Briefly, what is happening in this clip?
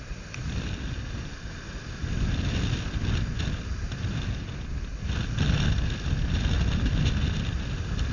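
Ocean surf breaking and washing over shoreline rocks, with wind rumbling on the microphone.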